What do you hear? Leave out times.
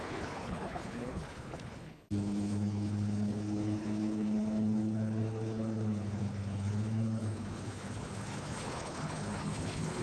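Street traffic noise.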